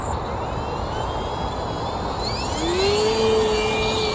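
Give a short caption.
3D-printed flying-wing RC plane's motor and propeller whining, rising in pitch as it spins up after a hand launch.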